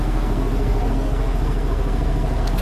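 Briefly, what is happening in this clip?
Boeing-Vertol CH-47 Chinook twin-rotor helicopter in flight, its tandem rotors beating in a fast, steady chop over the engine noise.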